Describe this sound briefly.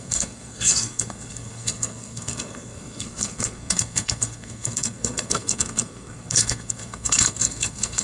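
Degreaser squirted from a syringe into a Keihin CV carburetor's fuel and air passages.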